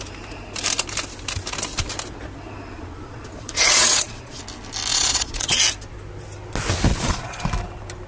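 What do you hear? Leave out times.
Plastic seasoning sachets rustling and crinkling as they are picked up and laid out, in several short bursts with small clicks between.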